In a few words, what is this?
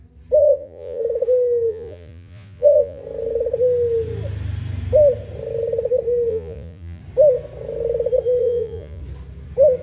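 dove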